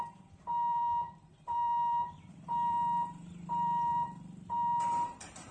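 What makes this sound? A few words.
crossing buzzer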